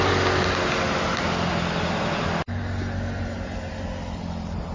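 A motor running steadily, a continuous low hum over a wash of noise, like a vehicle engine; it drops out for an instant about two and a half seconds in and then carries on.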